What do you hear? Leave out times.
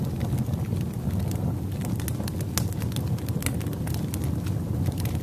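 Small campfire crackling, with irregular pops and snaps over a steady low rush.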